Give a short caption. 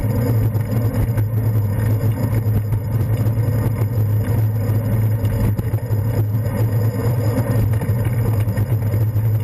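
Loud, steady low rumble of wind and road vibration picked up by a handlebar-mounted GoPro Hero 2 on a bicycle riding along a city street.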